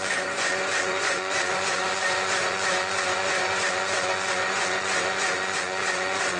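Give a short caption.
A few knocks and clicks.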